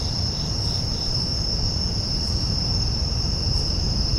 Tudor Arms Ave, Baltimore, MD, USA - Fall Chorus
Chorus of night sounds at Wyman Park with the HVAC of Johns Hopkins University in the distance.
Recorded with a Rode NT4 stereo mic into a Sound Devices MixPre 3 II.